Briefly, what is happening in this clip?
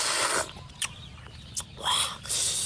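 Eating sounds from a man eating green papaya salad with shrimp.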